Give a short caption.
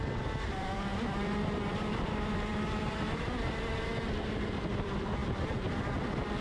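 125cc two-stroke six-speed shifter kart engine at racing speed, its pitch climbing in steps as it is shifted up through the gears and falling sharply when the driver slows for corners.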